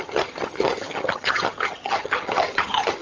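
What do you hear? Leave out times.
Close-miked mouth sounds of a person eating a McDonald's bulgogi burger: steady wet chewing clicks.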